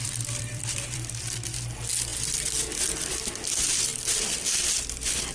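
Irregular rustling and scraping handling noise from a hand-held phone being carried while walking, over a low steady hum that fades out about two seconds in.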